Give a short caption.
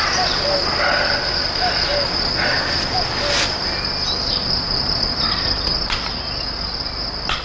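Field insects chirring in one steady, high, unbroken trill.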